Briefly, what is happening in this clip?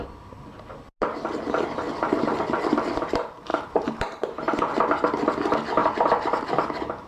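A metal spoon stirring melted marshmallow and butter in a ceramic bowl, scraping and clinking against the sides in quick, continuous strokes. A few light knocks come first.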